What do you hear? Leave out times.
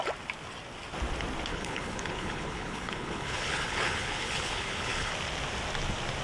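Water sloshing and splashing in shallow standing floodwater over a steady wash of noise.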